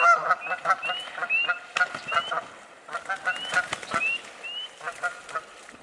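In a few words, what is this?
goose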